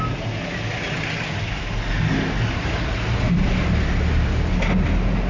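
Low steady background rumble that swells a little in the middle, with a short knock about four and a half seconds in.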